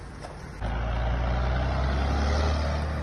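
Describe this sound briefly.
Fendt 614 LSA Turbomatik tractors' six-cylinder turbo diesel engines running hard while hauling big trailers, a deep steady engine drone.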